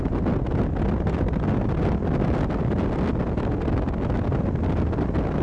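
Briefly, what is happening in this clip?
Steady rush of wind and road noise from a moving car, with wind buffeting the microphone.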